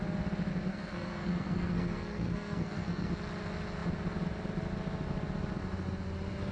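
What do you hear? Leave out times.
XK X380 quadcopter's motors and propellers whining steadily, heard through its onboard camera.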